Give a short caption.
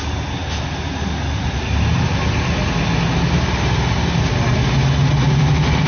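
Scania K340EB coach's diesel engine heard from inside the passenger saloon over road noise.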